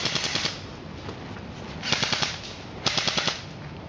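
Airsoft rifle firing short full-auto bursts of rapid shots: three bursts of about half a second each, near the start, about two seconds in and about three seconds in, and another starting at the very end.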